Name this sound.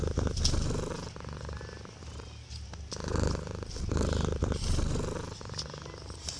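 cat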